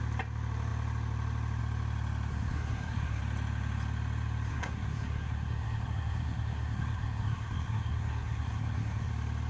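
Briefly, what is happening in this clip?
Skid loader's engine running steadily at a constant speed, with a few brief knocks and clanks now and then.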